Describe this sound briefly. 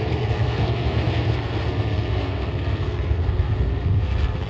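Piston engines and propellers of three Fiat G.46 trainers flying over in formation, their Alfa Romeo 115 Ter inverted inline six-cylinder engines droning. The sound grows loud with a falling pitch as the aircraft pass.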